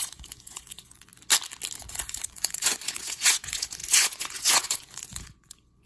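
Foil wrapper of a hockey card pack being torn open and crinkled by hand, a dense crackling that dies away about five and a half seconds in.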